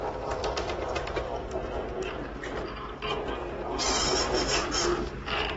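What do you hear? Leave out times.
Redcat Ascent RC rock crawler working its way over boulders.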